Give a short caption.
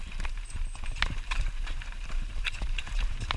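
Radon Slide 150 mountain bike riding down a rough dirt trail: a steady clatter of small knocks and rattles from the chain, frame and tyres over roots and stones, over a low rumble of wind and vibration on the camera.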